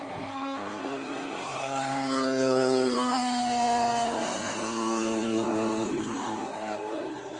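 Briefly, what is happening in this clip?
Zenoah ZG62 single-cylinder two-stroke petrol engine of a giant-scale RC Corsair running in flight with its propeller.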